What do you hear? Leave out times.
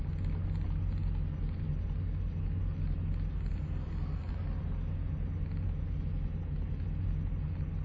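Plymouth Volaré driving at a steady speed: a steady low engine drone with road and tyre noise that holds the same pitch and level throughout.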